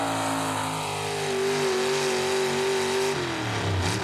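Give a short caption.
Pickup truck engine held at high revs while pulling a weight-transfer sled, its steady note sagging slowly as the load builds.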